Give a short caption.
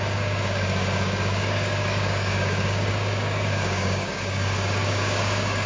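John Deere 8210T crawler tractor's six-cylinder 8.1-litre diesel running steadily under heavy load while pulling a plough through deep, waterlogged mud.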